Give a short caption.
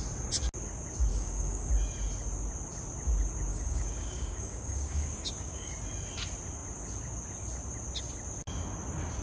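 A steady, high-pitched insect trill runs throughout.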